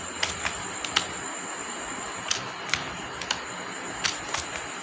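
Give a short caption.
Computer keyboard presses of the E key and mouse clicks.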